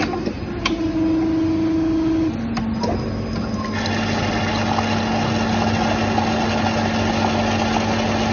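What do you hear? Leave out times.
Franke A600 bean-to-cup coffee machine running its brew cycle. First there is a short motor hum.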